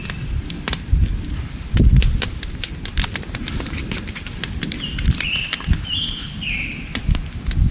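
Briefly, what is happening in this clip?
Wood campfire crackling and popping throughout.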